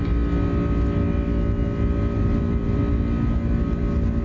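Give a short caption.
A jetliner's turbofan engines at takeoff thrust, heard from inside the cabin during the takeoff roll: a loud, steady rumble with several steady whining tones over it.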